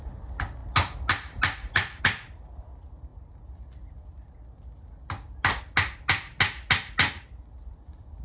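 Hammer driving long round wire nails into wooden slats, about three strikes a second. It strikes in two runs: about six blows half a second in, then about seven more a few seconds later.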